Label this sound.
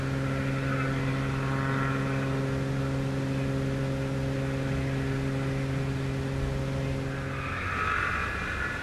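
machine hum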